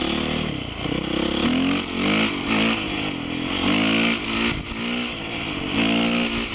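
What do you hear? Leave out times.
Dirt bike engine running under way, its pitch rising and falling again and again with throttle and gear changes.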